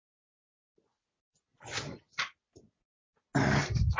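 A man's short noisy breath about two seconds in, then a rough throat-clear near the end.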